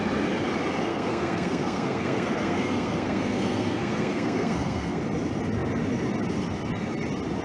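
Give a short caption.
Container freight train hauled by an electric locomotive passing close at speed.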